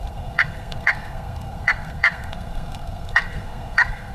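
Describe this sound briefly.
Wild turkey calling.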